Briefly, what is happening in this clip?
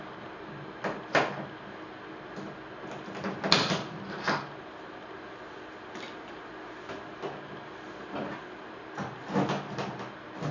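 Keys turning in padlocks and steel hasps being unhooked on a plastic cash box: irregular metal clicks, clinks and knocks.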